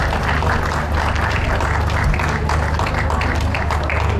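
Spectators applauding, scattered hand claps throughout, over a steady low hum.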